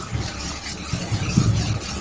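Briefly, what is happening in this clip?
A metal spoon stirring and scraping through strawberry syrup and milk in a steel kadai, with the mixture simmering.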